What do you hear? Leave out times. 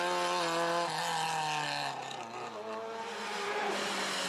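Peugeot 205 rally car's four-cylinder engine revving hard and easing off again and again as it is driven through a cone slalom.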